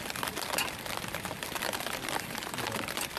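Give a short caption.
Steady crackle of many small irregular ticks on nylon tent fabric, close to the microphone.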